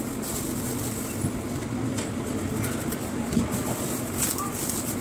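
Plastic bubble wrap being handled, crinkling in short irregular bursts with a few sharp clicks, the loudest about three seconds in.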